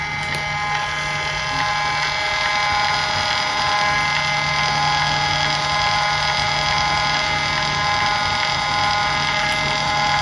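Phomemo D30 handheld thermal label maker printing and feeding out label tape: a faint, steady whine that cuts off suddenly near the end as the printing finishes.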